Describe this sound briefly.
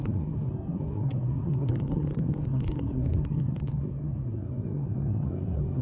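Porsche 991.1 Carrera's 3.4-litre flat-six heard from inside the cabin at track speed, over steady tyre and road noise.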